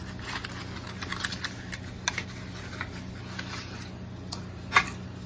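Small, irregular clicks and taps of a cosmetic product's box and glass spray bottle being handled and unpacked, with one sharper click about four and a half seconds in.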